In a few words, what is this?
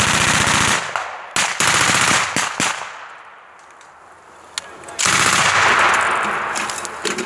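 machine gun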